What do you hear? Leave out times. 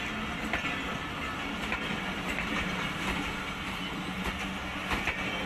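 Passenger train coaches rolling past close by as the train pulls out. There is a steady rumble of wheels on the track, with irregular clicks and knocks as the wheels cross rail joints.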